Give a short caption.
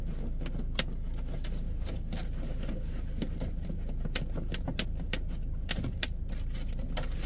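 Car engine idling steadily, heard from inside the cabin, while the windshield wipers sweep the glass.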